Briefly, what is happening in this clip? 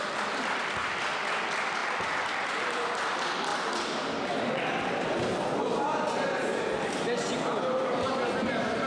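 Echoing hubbub of overlapping voices in a large sports hall: people calling out and talking around a wrestling bout, with no single voice clear.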